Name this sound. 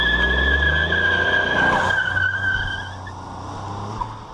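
car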